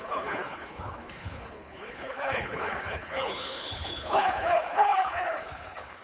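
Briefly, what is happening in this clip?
Volleyball rally in a gym.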